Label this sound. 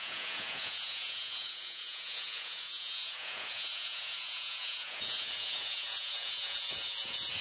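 angle grinder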